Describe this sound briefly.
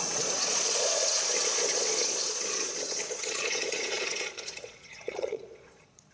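Kohler Dexter urinal flushing.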